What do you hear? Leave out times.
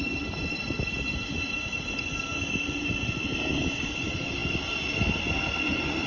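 Thameslink Class 700 electric multiple unit running along the platform: a steady high electrical whine over the rumble of its wheels on the rails.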